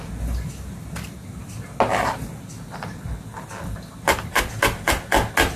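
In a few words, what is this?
knife chopping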